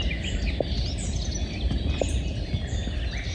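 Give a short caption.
Chorus of several songbirds singing and chirping in wet bog woodland, many overlapping trills and chirps. Occasional short knocks come through.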